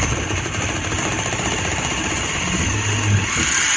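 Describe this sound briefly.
A small motor whirring steadily.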